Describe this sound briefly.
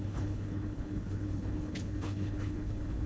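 Passenger train running, heard from inside the carriage: a steady low rumble with a constant hum and scattered light clicks and knocks.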